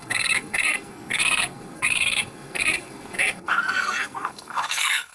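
Raccoon calling: a run of short, high-pitched calls about every half second, running together into a longer, wavering stretch after about three and a half seconds.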